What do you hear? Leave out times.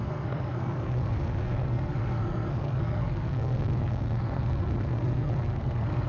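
Steady, loud, low drone with a humming tone in it, unchanging throughout.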